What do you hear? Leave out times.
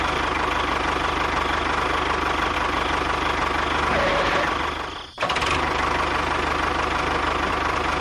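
Tractor engine running steadily.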